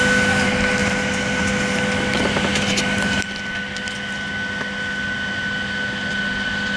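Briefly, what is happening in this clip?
Steady whine and airflow hiss of a Boeing 737-700 cabin's air-conditioning at the gate, with a few held tones over the rush of air.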